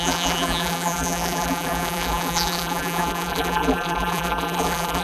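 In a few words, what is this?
diesel locomotive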